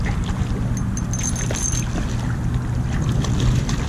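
Steady low wind rumble on the microphone, with small irregular splashes from a hooked trout thrashing at the water's surface.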